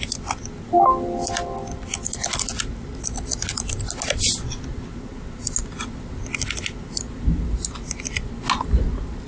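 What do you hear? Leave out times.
Typing on a computer keyboard with mouse clicks: quick, irregular key clicks, some in short runs.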